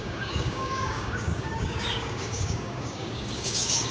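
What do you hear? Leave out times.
Birds chirping and tweeting in short high calls, scattered through.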